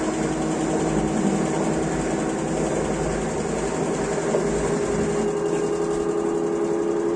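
LG F4DV509S0E washer-dryer spinning its empty drum up through about 1000 rpm: a steady, fairly quiet machine hum with a whining tone that edges slowly up in pitch. A low rumble underneath fades out about five seconds in. The drum is running smoothly without knocking against the cabinet.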